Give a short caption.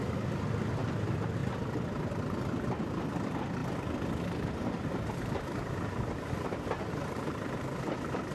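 Class 20 diesel locomotive's English Electric eight-cylinder engine working hard under power, heard from a carriage behind it together with steady wheel and rail noise, echoing as the train runs through a tunnel.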